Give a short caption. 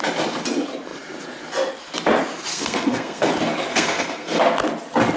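Items being handled and rummaged through in a box: scattered clicks, knocks and rustling.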